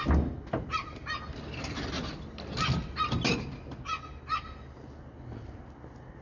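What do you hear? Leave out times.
Two-by-four lumber being slid into a pickup bed: wooden knocks, scrapes and short squeaks, with several sharp thuds.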